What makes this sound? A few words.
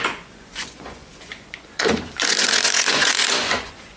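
sanding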